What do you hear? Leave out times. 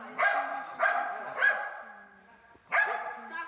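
Dog barking.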